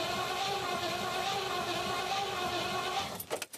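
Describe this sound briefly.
Two short hissing sprays from an aerosol can of Easy Start starting fluid.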